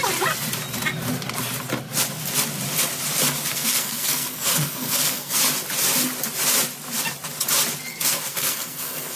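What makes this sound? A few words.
scraping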